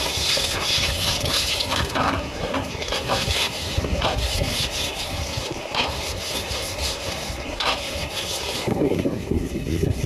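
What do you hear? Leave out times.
Aluminium pans and dishes being scrubbed and handled by hand, a rough scraping with light metal clinks and knocks.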